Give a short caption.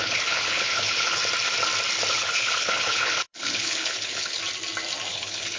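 Cooking oil heating in an aluminium pot over a gas burner: a steady hiss that turns to spitting and crackling.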